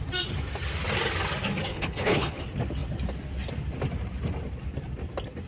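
Cabin noise inside a moving Hyundai Santro Xing: a steady low road and engine rumble with scattered short knocks and rattles from under the dashboard, the inside noise that the owner is trying to trace.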